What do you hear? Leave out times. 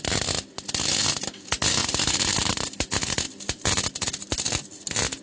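Electric arc welding on a 4x4's exhaust pipe: a loud, continuous crackle of the arc that breaks off briefly and restarts several times. This is the cracked weld at the exhaust flange being welded back up.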